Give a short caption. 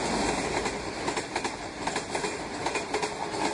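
A model diesel freight train.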